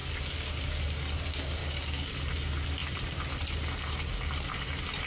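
Chopped ginger and whole spices (panch phoron, dried red chillies, bay leaf) sizzling steadily in hot mustard oil in a kadai, with a few sharp ticks here and there.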